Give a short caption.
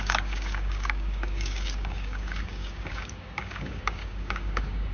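Liquid being poured and mixed in a bowl.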